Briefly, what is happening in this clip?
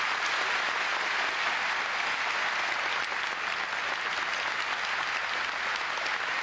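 Audience applauding steadily, a dense clapping that holds at an even level throughout.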